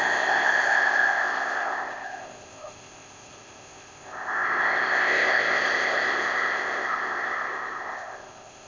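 Slow, deep yogic breathing during a pranayama: two long breaths of about four seconds each, with a pause of about two seconds between them.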